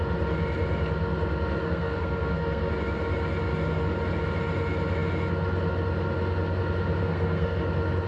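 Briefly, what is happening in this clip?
Harrison lathe running steadily, its gearing giving a constant hum and a whine of several steady tones, while a carbide-insert tool turns a relief groove on a pin ahead of threading.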